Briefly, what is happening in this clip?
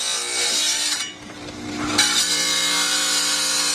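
A wet tile saw cutting through a green glass beer bottle: a steady motor whine under a harsh grinding hiss.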